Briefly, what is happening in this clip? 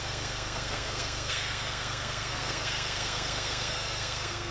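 Cadillac CT5's exhaust through a stainless Top Speed Pro-1 valved catback: the engine is revved a few times.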